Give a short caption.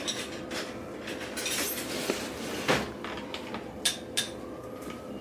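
Metal cake server and forks clinking and scraping against china plates as slices of cake are served: a scattering of light clinks.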